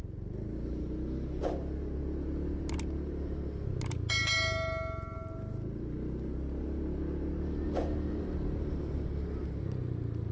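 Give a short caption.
Motorcycle engine running at a steady low speed, heard from the rider's seat, with a few short knocks along the way.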